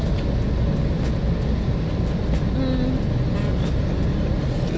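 Steady low rumble of a bus engine with road noise, and a few faint clicks over it.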